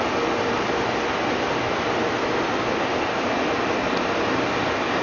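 Trenitalia E652 chopper-controlled electric locomotive starting off slowly with a freight train: a steady, loud rushing noise with a faint steady tone.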